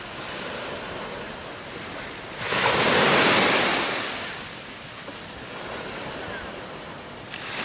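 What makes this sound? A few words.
ocean waves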